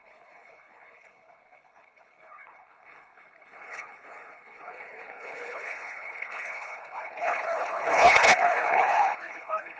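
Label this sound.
motorcycle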